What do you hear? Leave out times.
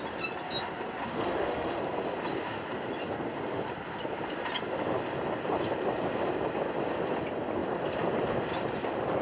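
Crawler bulldozer working, its engine running under load while the steel tracks clank and squeak.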